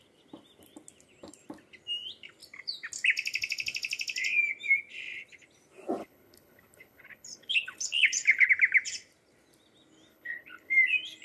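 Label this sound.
bird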